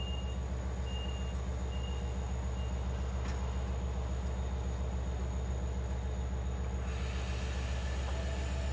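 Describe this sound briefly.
A diesel-hauled train of bi-level passenger cars standing at a platform, its engine running with a steady low hum.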